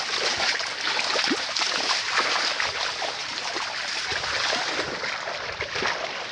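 Feet splashing and sloshing through shallow water as people wade across a muddy stream, a continuous hiss of water noise with small irregular splashes.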